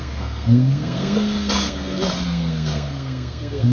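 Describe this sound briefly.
Engines labouring up a steep gravel climb. First a small car's engine revs up and down.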